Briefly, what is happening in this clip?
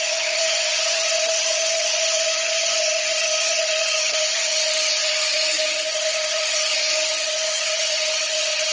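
Electric quarter-sheet palm sander running steadily with a constant whine while sanding a pine board.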